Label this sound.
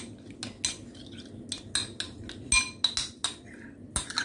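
spoon and bowl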